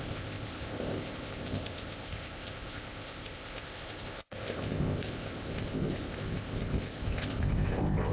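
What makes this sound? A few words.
thunderstorm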